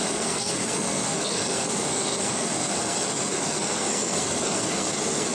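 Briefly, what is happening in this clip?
Steady outdoor nature ambience.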